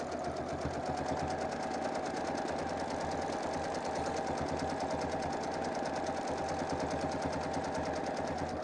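Domestic sewing machine running steadily while free-motion quilting through a quilt, the needle going up and down in a fast, even rhythm; it slows and stops near the end.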